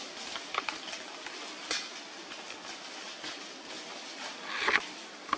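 Outdoor forest background hiss with scattered short rustles and crackles of dry leaf litter as monkeys move on the ground. A louder cluster of rustling comes about four and a half seconds in.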